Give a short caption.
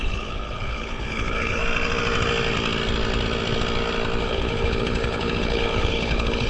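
Stihl chainsaw cutting into a eucalyptus trunk at high revs, its pitch dipping and recovering again and again as the chain bites into the wood. There are two long cuts.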